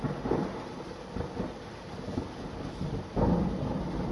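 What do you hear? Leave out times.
Thunder rumbling over falling rain.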